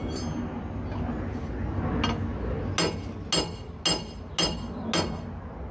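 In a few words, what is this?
wrench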